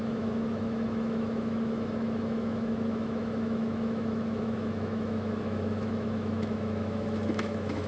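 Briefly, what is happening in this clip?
Kobelco excavator's diesel engine running steadily under the moving boom.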